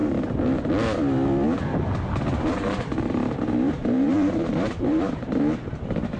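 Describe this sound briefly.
2017 KTM 250 XC-W two-stroke dirt bike engine revving up and down repeatedly with the throttle.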